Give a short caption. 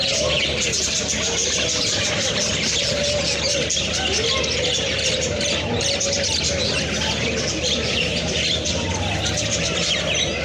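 A chorus of many small cage birds chirping and chattering together without a break in an aviary.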